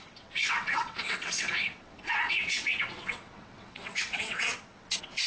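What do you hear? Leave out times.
Pet budgerigar warbling and chattering in rapid bursts, mixed with squawks and chirps, with short pauses between runs.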